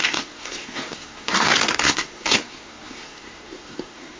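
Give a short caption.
Bubble wrap crinkling and tearing as it is pulled off a stand mixer, in a few short bursts with pauses between.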